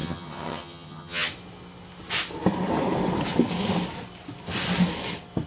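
A stuffed fabric chair cushion being handled and shifted about: several short rustles of the cloth cover, with a longer stretch of shuffling in the middle.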